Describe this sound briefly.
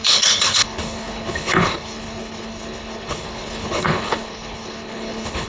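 Kitchen knife slicing a tomato on a plastic cutting board.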